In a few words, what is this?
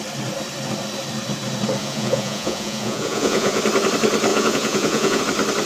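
hole saw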